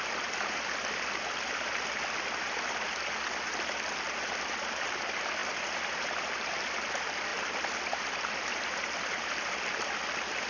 Waterfall flowing down the Winter mountains, White Sea, Russia - Waterfall flowing down the Winter mountains.
Waterfall flowing down the Winter mountains.
Водопад стекающий с Зимних гор.